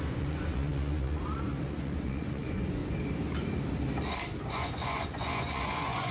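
Industrial four-thread overlock (serger) machine running and sewing a test seam on stretch fabric, to check its needle-thread tension after tightening. A steady low hum runs throughout. A fast, clattering run of clicks comes in about two-thirds of the way through and stops just before the end, when the machine quiets down.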